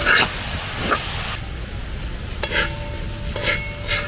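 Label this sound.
stirring utensil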